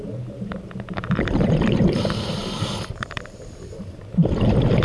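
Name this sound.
scuba regulator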